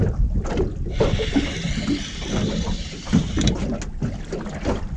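Water splashing and lapping around a small boat, with wind rumbling on the microphone and a few light knocks.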